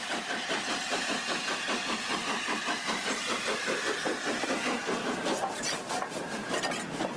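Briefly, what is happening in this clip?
LNER A4 three-cylinder streamlined steam locomotive 4464 Bittern running past with its train.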